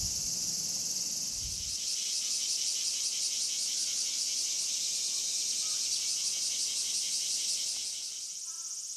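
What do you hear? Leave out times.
Cicadas in a dense summer chorus: a steady high drone.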